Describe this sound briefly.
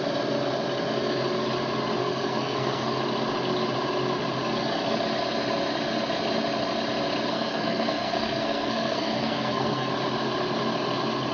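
Milling machine spindle running steadily with a small drill bit in its drill chuck boring a hole into a tiny steel part, fed down slowly on the fine feed; an even, unchanging machine hum.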